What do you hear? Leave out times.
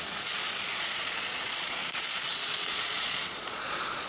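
Wagyu beef sizzling on a hot iron griddle plate over a campfire as it is turned with chopsticks.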